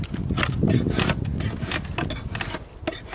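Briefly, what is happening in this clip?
Draw knife shaving a green wood billet clamped in a shaving horse: a quick, uneven run of short scraping cuts, taking more off one side to straighten the billet toward a cylinder.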